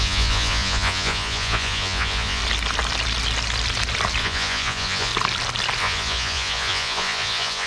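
Fish frying in hot oil: a steady sizzle full of small crackles and pops.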